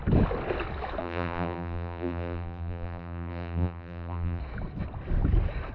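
Wind on the microphone over sloshing shallow sea water, with a few sharper hits along the way.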